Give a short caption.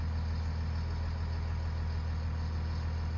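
Cat wheel loader's diesel engine idling steadily, heard from inside the cab, as the machine warms up with its fluids still cold.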